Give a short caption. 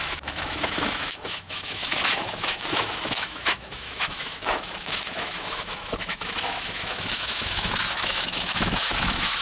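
A cloth rag rubbing gel stain onto bare wood in repeated wiping strokes, with a few sharp small clicks and knocks.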